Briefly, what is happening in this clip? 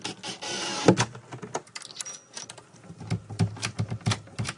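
Metal clicks, scrapes and rattles of pliers and door-lock hardware being worked by hand.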